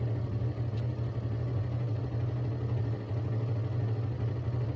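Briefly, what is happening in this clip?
Suzuki GSX-S150's stock single-cylinder engine idling steadily while stopped in traffic.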